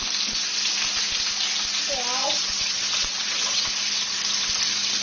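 Bacon frying in a pan: a steady, loud sizzle with fine crackling pops. A brief high-pitched voice comes in about two seconds in.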